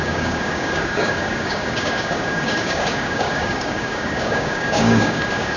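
Playing-hall ambience: a steady rumbling hum with a constant high thin whine, and faint clicks of chess pieces and clock presses during a blitz game. About five seconds in there is one short, louder low sound.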